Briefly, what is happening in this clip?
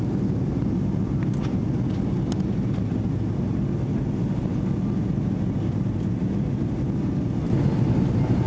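Cabin noise inside an Airbus A330-321 in flight: the steady low rumble of its Pratt & Whitney PW4000 engines and the rushing air, heard at a window seat over the wing.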